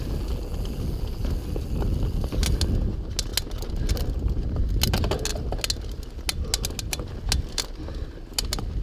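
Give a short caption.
GT Sanction full-suspension mountain bike descending a dirt forest trail at speed: tyres rumbling over the ground, with frequent rattles and clacks from the bike over bumps. Steady wind buffets the microphone.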